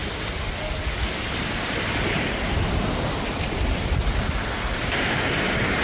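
Sea surf washing onto the beach, with wind buffeting the microphone. The hiss grows suddenly louder about five seconds in.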